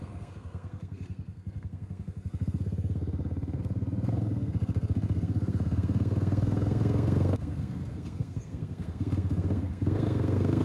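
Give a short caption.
Yamaha R15 V3's 155 cc single-cylinder engine running as the bike is ridden.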